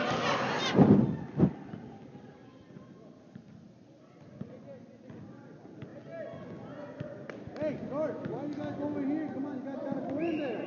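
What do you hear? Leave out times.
Indoor gym sounds of a youth basketball game.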